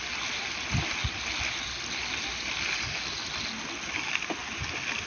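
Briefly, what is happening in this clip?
A stream of water splashing onto a young mango tree's leaves and the ground below: a steady, faint hiss of falling water with a few soft low knocks.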